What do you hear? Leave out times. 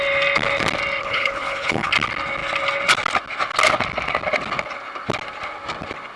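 Potato harvester machinery running with a steady whine.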